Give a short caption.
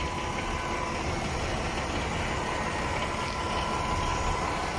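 DAF XF 530 truck's PACCAR MX-13 straight-six diesel idling steadily.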